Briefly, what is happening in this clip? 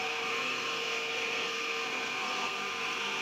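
FFC-45 disk mill running steadily while grinding corn grits into fine corn flour.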